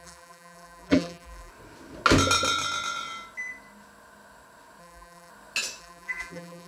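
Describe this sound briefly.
Kitchenware clattering: a few knocks and clinks.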